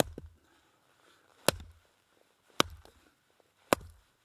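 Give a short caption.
Firewood being worked by hand.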